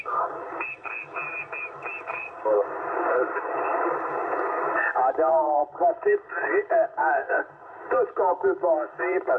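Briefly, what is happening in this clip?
Voices of distant CB stations coming from a Yaesu FT-450 transceiver's speaker as it is tuned across 27 MHz channels: thin, narrow-band radio speech with noise, none of it clearly intelligible.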